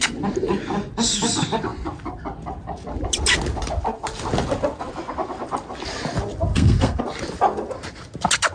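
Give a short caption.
A rooster clucking as it is chased and caught by hand.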